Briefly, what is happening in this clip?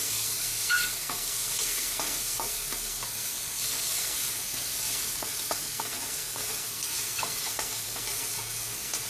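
Chopped onions sizzling in hot oil in a kadai.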